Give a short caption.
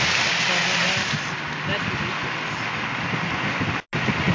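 Steady hiss of rain and running floodwater.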